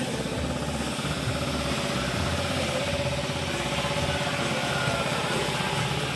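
An engine running steadily at idle: a loud, even, low rumble.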